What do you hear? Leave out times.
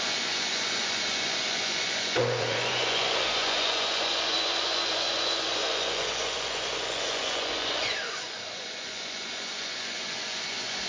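A shop vacuum starts up and runs steadily with a constant whine, pulling dust from a Ridgid miter saw.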